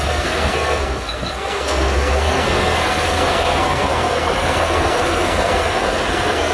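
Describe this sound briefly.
Heavy diesel earthmoving machinery running.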